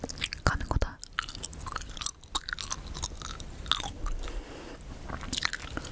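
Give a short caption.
Gum being chewed close to a microphone: irregular clicking and smacking mouth sounds.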